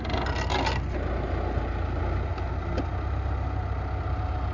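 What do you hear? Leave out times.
Case tractor's diesel engine running steadily at low revs.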